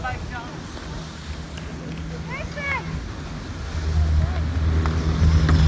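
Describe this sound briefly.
Chairlift running: a steady low mechanical hum and rumble, with wind on the phone's microphone.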